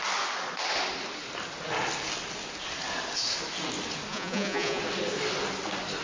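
A man's voice speaking in a reverberant hall, with a few knocks.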